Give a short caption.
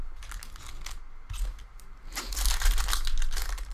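A few sharp taps as cards and packs are handled.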